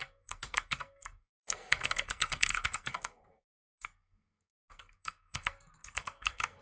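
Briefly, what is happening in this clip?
Typing on a computer keyboard.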